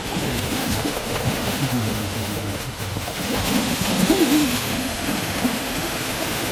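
A shallow, rocky creek rushing steadily over stones, a continuous hiss of flowing water.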